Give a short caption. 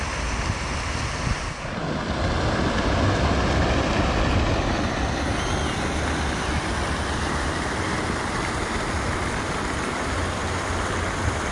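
Outdoor waterside noise: wind rumbling on the microphone over a steady wash of water.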